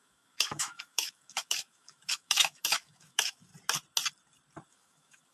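A metal spoon stirring chunks of raw pork in a plate, scraping and clacking against the plate in quick, sharp strokes, about two or three a second, starting about half a second in.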